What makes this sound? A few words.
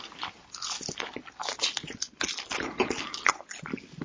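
chewing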